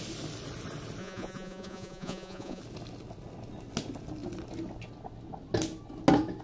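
Water poured into an aluminium pot of rice and diced carrot, which then bubbles at a boil. A metal spoon knocks against the pot a few times near the end.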